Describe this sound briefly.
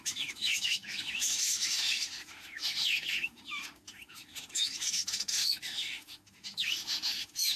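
Finches calling in repeated bursts of high-pitched chirping, with a faint steady low hum underneath.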